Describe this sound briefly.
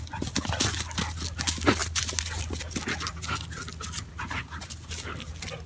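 Two dogs playing and scuffling on grass and dry leaves close to the microphone, a rapid stream of sharp clicks and rustles throughout.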